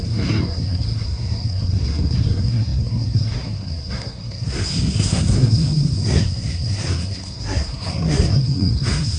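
Crickets trilling steadily in the grass, a thin unbroken high tone, with soft rustling and handling noise from about halfway through.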